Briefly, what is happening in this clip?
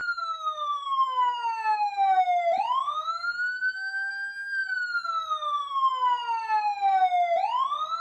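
Emergency siren wailing: each cycle sweeps quickly up in pitch.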